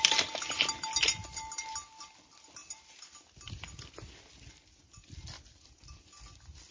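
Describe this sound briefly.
A flock of hair sheep bleating as they crowd along with the walker.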